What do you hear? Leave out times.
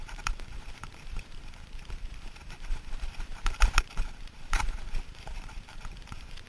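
Mountain bike rattling over a rough dirt singletrack: an irregular stream of clattering knocks and clicks from the bike and the rider-mounted GoPro as the wheels hit bumps.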